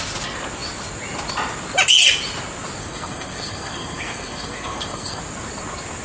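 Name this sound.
fruit bat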